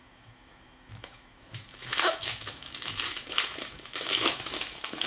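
A baseball card pack's wrapper being torn open and crinkled by hand, starting about two seconds in and going on as a dense, continuous crackle.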